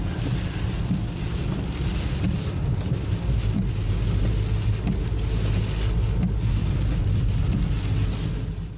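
Car-interior noise while driving on a rough country road: a steady low rumble and hiss, broken by about six short knocks a second or so apart as the car jolts over bumps. It cuts off abruptly near the end.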